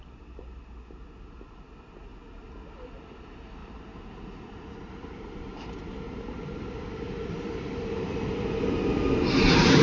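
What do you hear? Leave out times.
SNCF Alstom Régiolis regional multiple unit arriving at a station platform.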